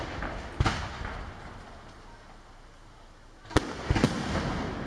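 Aerial firework shells bursting in the night sky: two sharp bangs in the first second, then a quick cluster of three bangs about four seconds in, each trailing off into a fading rumble.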